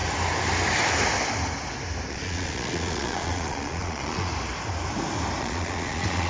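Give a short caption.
Black Sea surf on a sandy beach.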